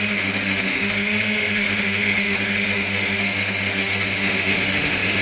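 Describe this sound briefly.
Radio-controlled tricopter's motors and propellers running steadily in flight, a loud even hum that rises and dips a little in pitch now and then.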